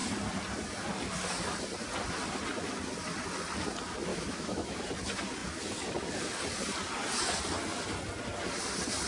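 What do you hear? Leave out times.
Strong wind buffeting the microphone over the rush of choppy water and breaking waves, about 25 knots of wind.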